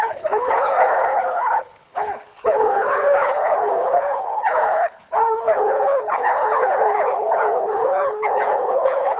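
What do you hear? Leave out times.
Hound baying almost without pause, long wavering howls broken by a few short gaps, as it holds a mountain lion at bay.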